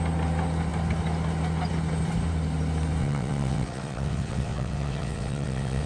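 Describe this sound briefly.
Heavy diesel engine of earthmoving machinery running hard, its speed dipping and recovering several times as the load changes.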